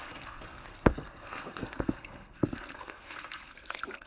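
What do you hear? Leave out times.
Lake water splashing and slapping against a kayak's bow as it moves through choppy water.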